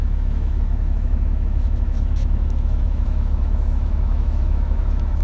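Steady low rumble of a vehicle's engine and road noise heard from inside its cabin while it moves slowly.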